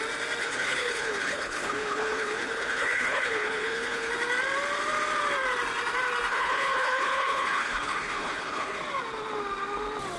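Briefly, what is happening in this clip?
Electric motor and gear whine of a 1/10 scale TRX-4 RC crawler truck creeping over rocks. The pitch rises and falls as the throttle is eased on and off.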